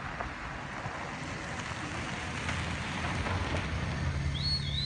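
A car driving along a gravel road, tyre noise on the gravel and a low engine hum, growing louder toward the end. A brief high warbling whistle-like tone sounds near the end.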